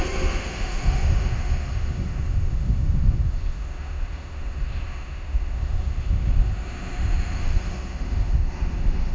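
Electric RC helicopter (HK-450, a T-Rex 450 clone) in flight through a tight loop: a steady pitched hum and whine from its motor and rotor blades, fading in the middle as it climbs away and growing louder again near the end, over a low wind rumble on the microphone.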